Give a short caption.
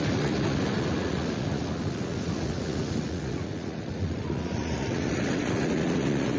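Ocean surf breaking and washing up a sandy beach.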